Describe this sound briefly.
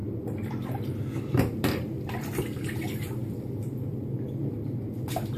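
Tap water running into a bathroom sink while a safety razor is rinsed.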